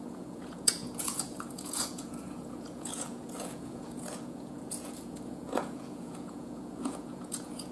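Close-up biting and chewing of crispy fried food, crinkle-cut French fries and fried chicken, heard as a string of short, sharp crunches, about eight of them spread irregularly. A faint steady hum runs underneath.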